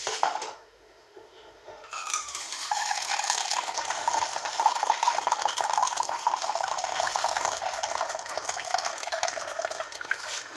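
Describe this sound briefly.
A few clicks and knocks of handling.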